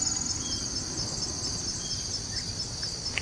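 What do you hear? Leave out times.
Steady high-pitched chorus of crickets and other insects in late summer. Scattered short bird chirps sound over it.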